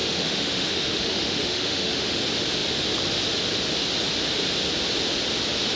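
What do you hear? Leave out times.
Water spilling over a low concrete weir in a creek, a steady rushing that does not change.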